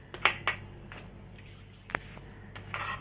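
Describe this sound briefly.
Kitchen utensils clinking and tapping against a hard surface: about ten sharp, irregularly spaced knocks and clinks, with a low steady hum underneath.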